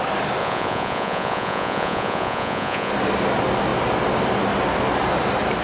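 MTR M-Train electric multiple unit running through an underground station without stopping, a steady rumble of wheels and traction motors with a low hum, growing louder about two and a half seconds in as the cars come alongside.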